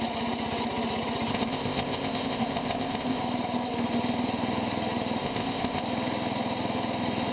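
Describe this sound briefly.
International Cub Cadet 80 garden tractor's single-cylinder engine running steadily as the tractor drives along a dirt trail.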